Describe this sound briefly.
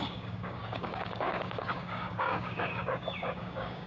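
Dogs panting hard while running and playing on grass.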